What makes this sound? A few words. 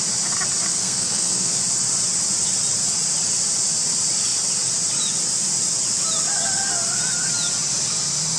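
rooster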